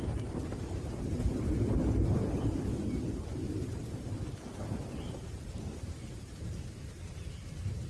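Thunder rumbling low and slowly dying away over steady rain, with a second swell of rumble about one to two seconds in.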